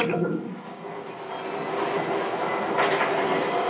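An electric guitar's last notes ring out and die away, then audience applause builds after about a second and carries on steadily.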